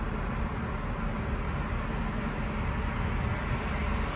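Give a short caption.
A car driving at motorway speed, heard from inside the cabin: a steady low rumble of tyres and engine.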